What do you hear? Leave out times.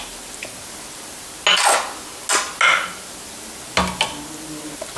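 Wooden spatula stirring thick, creamy baked shell-pasta mac and cheese in a ceramic baking dish: wet squelching and scraping against the dish, with scattered light clicks.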